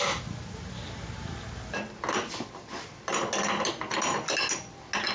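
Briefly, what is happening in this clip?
Metal clicks, clinks and knocks of a threaded headset press tool being fitted through a scooter head tube and turned by hand to press in the headset cups.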